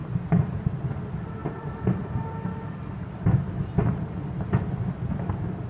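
Aerial firework shells bursting: about seven booms at uneven intervals over a low rumble. The loudest come just after the start and about three seconds in.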